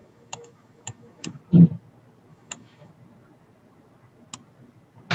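A few isolated computer mouse clicks, spaced irregularly, with two short, soft vocal sounds from the person at the microphone, one about one and a half seconds in and one near the end.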